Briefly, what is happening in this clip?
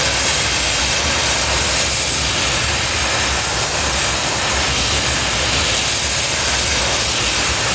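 Hand-held gas torch on a hose hissing steadily as its flame plays on a glass sphere being worked at the bench.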